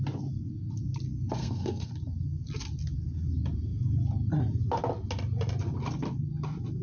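Irregular crackling and clicking of thin plastic containers being handled, over a steady low hum.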